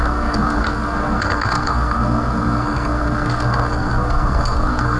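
Computer keyboard keystrokes: a few scattered, irregular taps as a line of code is typed, over a steady low hum in the background.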